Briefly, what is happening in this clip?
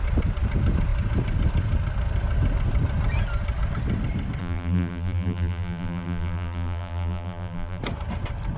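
A vehicle engine running steadily at idle, with a low rumble that swells and fades.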